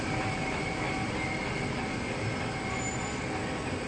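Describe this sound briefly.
A sorting machine's conveyors and roller screen running: a steady, loud mechanical din with high metallic squeals that come and go.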